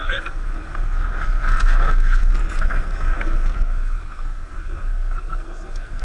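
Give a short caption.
Wind rumbling on an action camera's microphone over the steady rush of river water around an inflatable raft.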